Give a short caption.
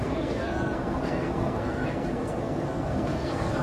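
City bus driving through town, heard from inside the cabin near the front: steady engine and road rumble with scattered rattles and clicks.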